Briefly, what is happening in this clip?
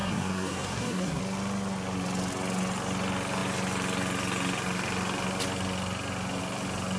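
Husqvarna rotary lawn mower's small petrol engine running at a steady speed as the mower moves over the grass.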